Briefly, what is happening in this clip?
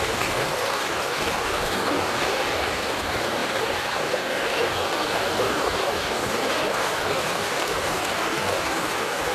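A jungle stream flowing steadily, with an even rush of running water.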